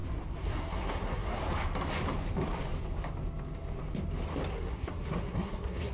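Rustling and a run of light knocks and clinks as items are handled at pantry shelves and packed into a backpack, over a low steady drone.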